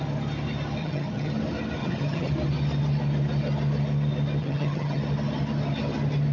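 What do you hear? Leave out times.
Petrol-engined vibratory plate compactor running steadily, its plate pounding the loose sandy soil of a floor base to compact it, with a low hum and a fast even pulse.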